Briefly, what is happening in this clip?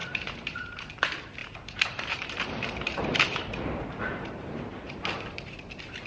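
Irregular clicks, taps and knocks of hand tools and plastic and metal parts being handled while a small chainsaw is taken apart.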